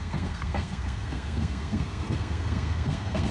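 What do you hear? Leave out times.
Trenitalia regional train of Media Distanza coaches, worked by an E.464 electric locomotive, rolling past at close range. It grows steadily louder as it nears, with fast clickety-clack of wheels over rail joints.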